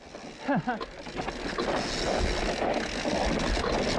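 Mountain bike descending a rough, technical trail: tyre noise over rocks and roots with the bike clattering and rattling, building up from about a second in.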